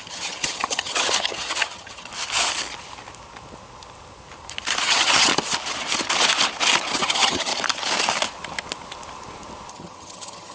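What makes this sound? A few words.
frying pan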